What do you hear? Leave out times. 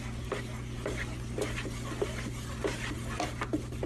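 Wooden stir stick mixing thin paint and fabric medium in a plastic bucket.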